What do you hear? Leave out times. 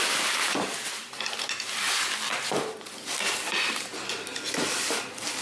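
Plastic wrapping rustling and crinkling, with irregular light knocks and clicks of wooden dowels and packaging being handled during an unboxing.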